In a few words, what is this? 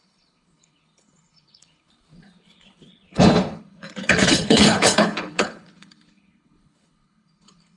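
sawmill head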